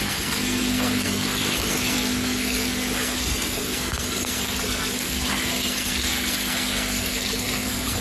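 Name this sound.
water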